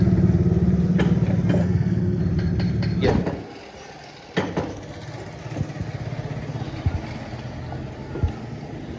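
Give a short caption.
Woodworking spindle moulder running steadily as an axe handle is shaped.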